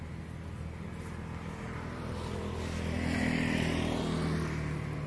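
Motor vehicle passing by, its engine hum swelling to a peak a little past halfway and then fading.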